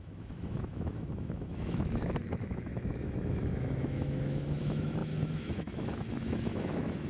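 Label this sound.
race car engine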